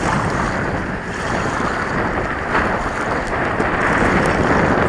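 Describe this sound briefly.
Wind blowing steadily across the microphone, over choppy water lapping against the hull of a Hobie kayak.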